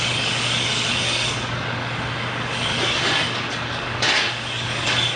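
Steady loud mechanical noise with a low hum under it, and a few light knocks, the loudest about two-thirds of the way in.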